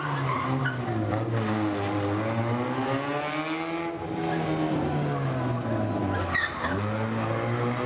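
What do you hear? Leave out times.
Honda Civic hatchback driven hard through a cone slalom: the engine revs up and falls back again and again through the run, with tyres squealing in the turns.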